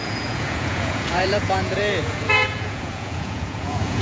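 Road traffic at a city junction, with engines running, and a short vehicle horn toot about two and a half seconds in.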